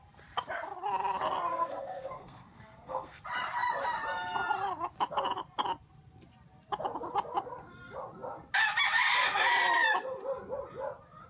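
Roosters crowing repeatedly, one call after another; the loudest crow comes about nine seconds in.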